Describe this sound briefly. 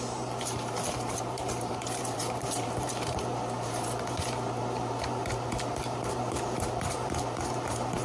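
Kitchen work: irregular clicks, taps and scrapes of utensils and containers over a steady low hum.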